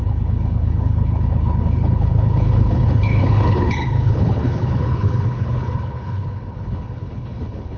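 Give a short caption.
CSX diesel freight locomotive approaching and passing, sounding its multi-tone horn.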